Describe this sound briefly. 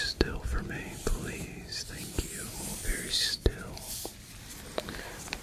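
Soft whispering very close to the microphone, broken by scattered small clicks and light handling sounds of a cloth tape measure.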